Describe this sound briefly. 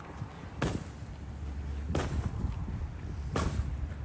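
Sledgehammer striking a padded, upholstered couch.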